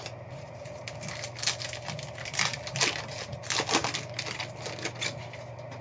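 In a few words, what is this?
card pack wrapper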